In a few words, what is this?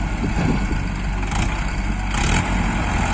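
tractor engine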